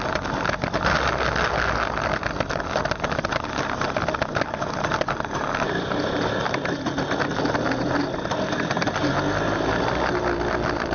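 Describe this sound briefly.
WSK 125 Lelek motorcycle's single-cylinder two-stroke engine running steadily at idle.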